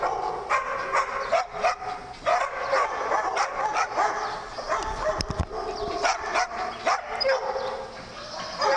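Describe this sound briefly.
Small dogs barking and yipping over and over, the short high calls overlapping with hardly a pause.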